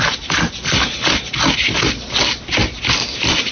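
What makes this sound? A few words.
nut and bolt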